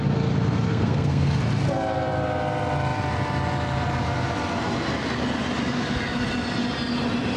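BNSF GE ES44 diesel locomotives drone past. About one and a half seconds in, a multi-chime air horn sounds for about three seconds, sagging slightly in pitch, over the steady rumble and clickety-clack of double-stack container cars rolling by.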